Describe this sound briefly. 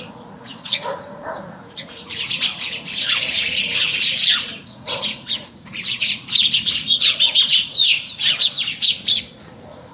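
A flock of sparrows chirping.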